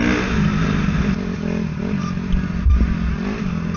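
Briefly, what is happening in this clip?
Honda CRF250R four-stroke single-cylinder dirt bike engine heard from the bike itself, revving up and down over and over as the throttle is worked along a rough trail.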